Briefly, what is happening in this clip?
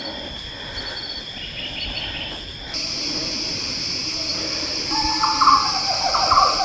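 Tropical rainforest ambience.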